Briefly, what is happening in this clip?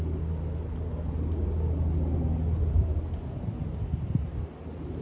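Eurocopter EC225 Super Puma helicopter passing at a distance.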